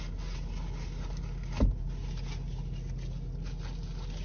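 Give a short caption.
Steady low hum inside a parked car with the engine running, under quiet chewing and small rustles of sandwich wrappers.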